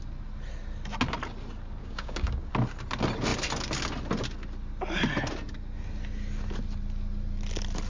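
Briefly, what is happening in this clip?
Things being handled and packed into the back of a vehicle: irregular knocks, clunks and rustling.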